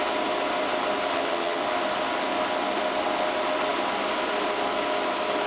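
Snowmaking gun running: a loud, steady hiss of air and water spray with a constant mechanical hum under it.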